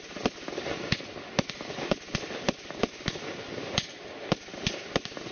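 Aerial fireworks shells bursting overhead: a quick, uneven run of sharp bangs, about two or three a second.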